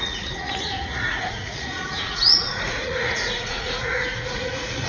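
Near-quiet background with a few faint, short, high bird chirps, the clearest about two and a half seconds in.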